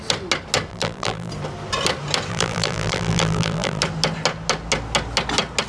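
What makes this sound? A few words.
hammer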